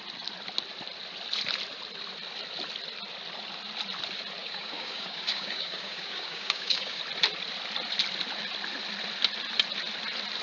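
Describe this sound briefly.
Shallow stream running over rocks and a small cascade, its rushing growing steadily louder as the cascade nears.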